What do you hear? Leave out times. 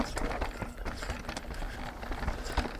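Mountain bike ridden along dirt singletrack: tyre noise and the bike's clatter and rattle over bumps, with wind rumbling on the camera's microphone.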